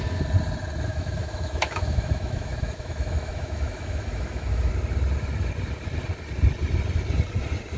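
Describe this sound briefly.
EN57 electric multiple unit pulling away from the platform: a low rumble of the wheels with a steady electric motor whine, fading as it moves off.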